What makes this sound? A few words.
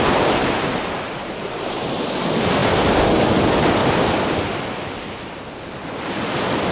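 ocean waves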